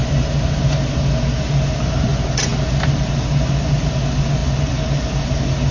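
Qidi X-One 2 3D printer humming steadily as it heats up, its cooling fans running, with one sharp click about two and a half seconds in.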